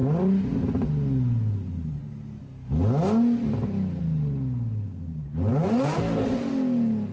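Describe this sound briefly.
Nissan 350Z's VQ35HR V6 on its stock exhaust, idling and revved in about six quick blips, each rising sharply in pitch and falling back to idle.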